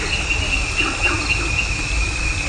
南投縣, 埔里鎮桃米巷 - Flow and Frog sounds
Flow and Frog sounds
Puli Township, 桃米巷16號, 17 May 2016, 20:50